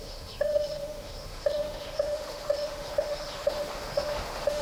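Buddhist wooden fish (moktak) knocked in a steady rhythm, each knock with a hollow ringing note: two slow strokes, then about two a second, the rhythm of a temple chant. Faint bird chirps sound high above it.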